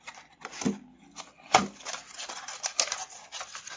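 A small cardboard box being opened by hand: the flaps scraping and rustling, with a run of short clicks and one sharp snap a little under two seconds in.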